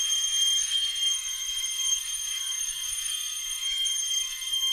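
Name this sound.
thickness planer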